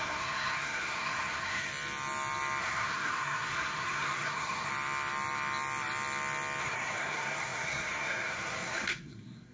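Electric dog-grooming clippers running with a steady hum as they clean up the edge of a poodle's rosette, then switched off with a click about eight and a half seconds in.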